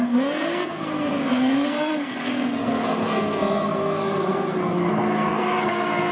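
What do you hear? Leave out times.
Nissan 350Z drift car sliding on track: the engine revs up and down repeatedly as the driver works the throttle through the drift, over a constant squeal and hiss of spinning rear tyres.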